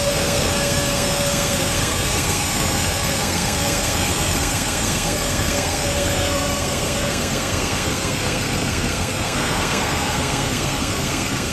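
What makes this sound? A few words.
belt sander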